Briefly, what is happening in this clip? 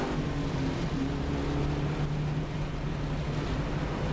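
Holden V8 race car's engine heard from inside the cabin, running hard on track.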